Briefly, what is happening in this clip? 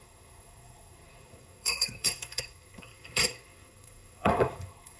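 Several separate clinks and knocks of tableware: a metal spoon against a white ceramic bowl and a glass jar being handled on a wooden tabletop.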